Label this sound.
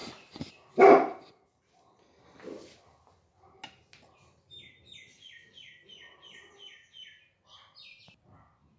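dog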